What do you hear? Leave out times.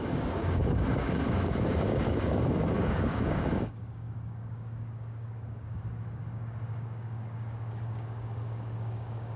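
MBTA commuter rail coaches rolling past close by, wheels running over the rail joints under a steady low drone.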